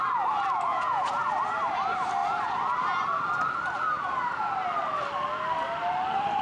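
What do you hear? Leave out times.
Several emergency vehicle sirens sounding at once.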